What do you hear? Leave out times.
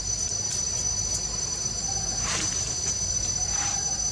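Steady high-pitched chorus of forest insects, a continuous shrill with a thin unwavering tone above it, with a few faint rustles.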